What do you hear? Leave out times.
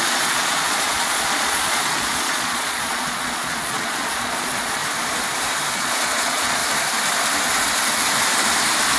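Lionel post-war tinplate model trains, steam locomotives pulling passenger cars, running on three-rail track: a steady rolling rumble of wheels and motors that swells and eases slightly as trains pass.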